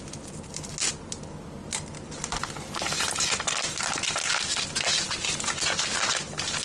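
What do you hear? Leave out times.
Foil-laminate MRE ration pouches crinkling and tearing as they are opened by hand.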